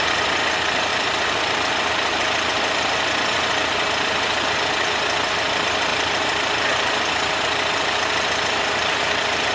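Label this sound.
train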